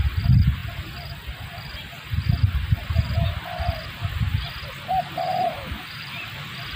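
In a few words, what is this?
dove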